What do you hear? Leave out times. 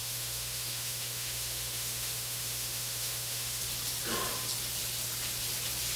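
Recorded rain-and-thunder nature soundtrack.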